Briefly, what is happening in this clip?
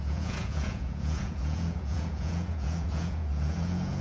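Long-stored 1949 Dodge truck flathead six being cranked by its starter in several short tries with pauses between.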